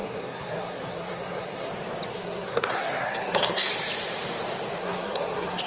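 Low, steady murmur of a hushed arena crowd, then a tennis rally from about two and a half seconds in: several sharp hits of racket strings on the ball and the ball bouncing on the hard court.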